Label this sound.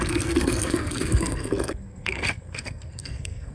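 plastic packaging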